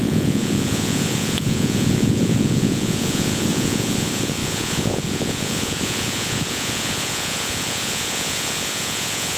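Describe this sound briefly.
Thunder rumbling over steady rain.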